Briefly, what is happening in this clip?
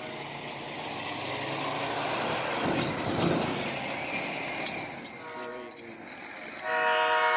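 The air horn of Ontario Southland locomotive 1400 sounds a chord of several tones.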